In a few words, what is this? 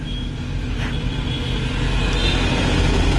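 motor vehicle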